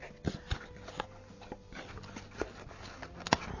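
Handling of a cardboard box and its packing: scattered light clicks and rustles, with one sharper tap a little before the end.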